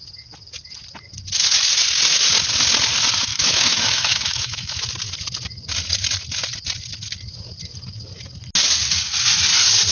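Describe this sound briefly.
Aluminium foil crinkling and rustling in three long bursts as it is wrapped and pressed around a glass distillation flask and condenser.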